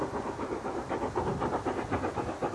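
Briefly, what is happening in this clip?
GNR Gresley N2 0-6-2T tank locomotive No. 1744 working a train under steam.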